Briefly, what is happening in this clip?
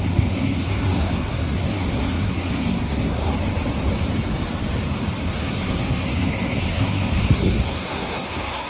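Double-stack intermodal freight cars rolling past on the rails: a steady rumble and clatter of steel wheels.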